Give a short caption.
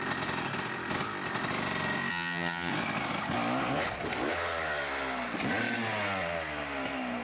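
Dirt bike engines running and revving.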